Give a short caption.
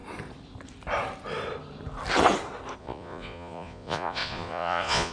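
Close-miked eating sounds of chicken curry with rice, eaten by hand: chewing and biting, with many short wet clicks and the fingers working the rice on the plate.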